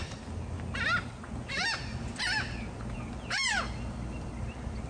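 Seagulls calling: five short harsh cries, the loudest near the end.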